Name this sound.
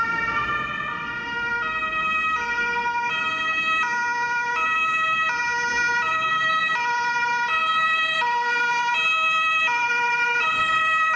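ambulance siren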